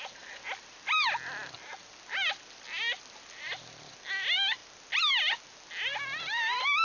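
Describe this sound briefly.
Newborn bulldog puppies whimpering and squeaking in short, high cries that rise and fall in pitch.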